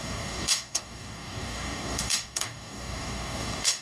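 Small metal toggle switch on a model-railroad switch-control panel being flipped back and forth: three sharp clicks about a second and a half apart, each followed closely by a fainter second click.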